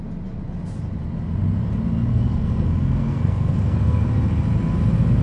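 Diesel engine of a MAN NL 263 low-floor city bus, an inline six-cylinder, running and growing louder, with a step up about one and a half seconds in. A short hiss comes about a second in, and a faint high whine rises through the middle.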